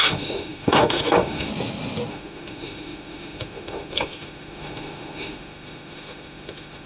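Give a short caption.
Plastic housing parts and the motor and switch assembly of a Makita DTD156 impact driver clicking and knocking against each other and a steel worktop as they are handled and lifted out. Irregular clicks and knocks.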